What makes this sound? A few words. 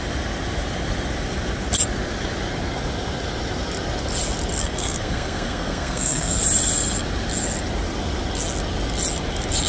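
flowing water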